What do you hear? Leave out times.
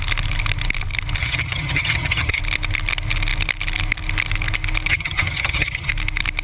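Harley-Davidson motorcycle cruising at highway speed in the rain: a steady engine drone under a loud, even rush of wind and wet-road noise on the camera's microphone.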